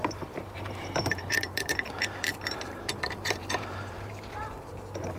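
Small metal parts clicking and clinking as they are handled and fitted during reassembly of a hydraulic drive motor: a quick, uneven run of light clicks in the middle, a few more near the end.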